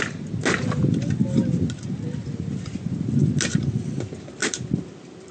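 Sharp, hard blows, as of a tool striking: two about half a second apart near the start and two about a second apart near the end, with low rustling and shuffling in between.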